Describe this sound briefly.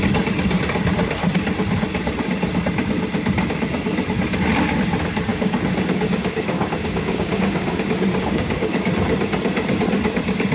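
Passenger train running along the track, heard from inside a carriage with open windows: a steady rumble of wheels on rail, with a few sharp clacks at rail joints.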